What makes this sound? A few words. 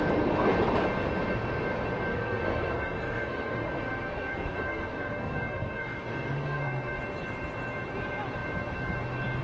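freight train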